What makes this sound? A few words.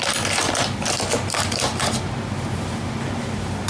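clicking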